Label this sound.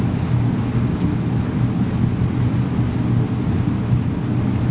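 background rumble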